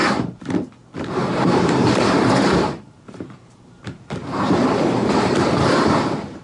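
Two upturned plastic bowls being slid and shuffled across a tabletop: rough scraping in three bursts of about two seconds each, with a sharp knock in the middle one.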